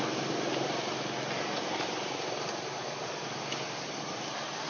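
Steady outdoor ambience: an even hiss with a constant thin, high insect drone, unchanging throughout.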